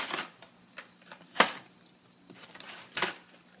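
Craft paper and product packaging being handled: a handful of short rustles and light taps, the sharpest about one and a half seconds in.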